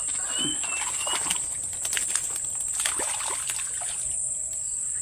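A steady, high-pitched drone of insects, with short bird chirps in the first second or so. Small splashes and sloshing come from a shallow swamp pool being fished with a pole rod.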